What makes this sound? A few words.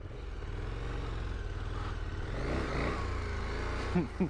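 motorcycle engine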